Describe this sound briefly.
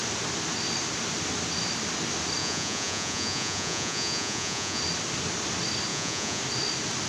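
Steady rush of a jungle waterfall and river.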